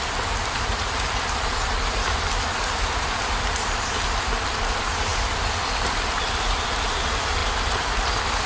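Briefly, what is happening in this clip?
Steady rain, an even hiss over a deep low rumble.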